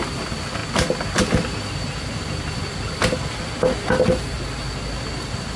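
Seven sharp knocks or taps, irregularly spaced: three about half a second in, then four between about two and a half and four seconds in.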